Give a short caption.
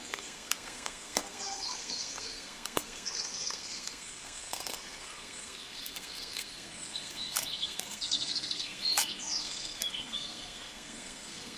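Birds chirping and trilling throughout, over sharp little clicks and taps of metal binder clips and paper clips handled in a clear plastic case.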